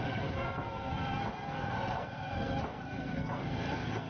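A steady low rumble like an engine runs under rhythmic strokes about every two-thirds of a second from a Kerala race boat crew paddling hard and splashing, with a few wavering high tones like calls or whistles above.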